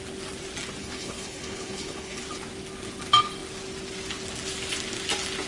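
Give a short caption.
Meat sizzling steadily on a Lao tabletop grill, with a steady low hum underneath. A few light clinks of utensils come through.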